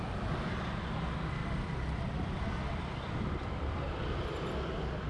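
Steady road traffic noise with a heavy low rumble.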